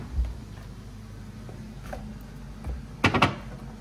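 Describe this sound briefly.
Several sharp kitchen knocks and clatters.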